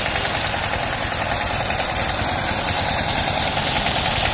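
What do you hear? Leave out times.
Two-wheel power tiller's single-cylinder diesel engine running steadily with a fast, even knock.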